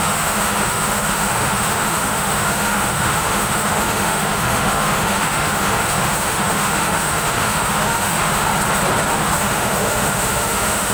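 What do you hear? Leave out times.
Motorised corn sheller running steadily while maize cobs are fed through it: a continuous engine drone mixed with the even rattle and hiss of the threshing machinery.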